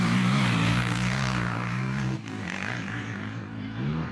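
Sport quad ATV engine running hard at high revs as it climbs the dirt hill close by. About two and a half seconds in the engine note drops and then wavers up and down in pitch.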